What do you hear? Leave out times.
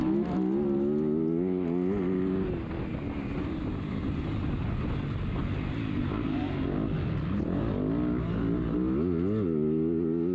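Motocross bike engine heard from on board while racing, revving hard with its pitch climbing and dropping back again and again as the rider shifts gears and rolls on and off the throttle.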